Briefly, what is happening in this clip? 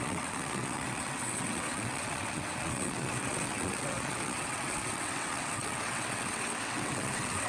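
McNeilus front-loader garbage truck running, its engine revving as the hydraulic fork arms lift a front-load dumpster up over the cab.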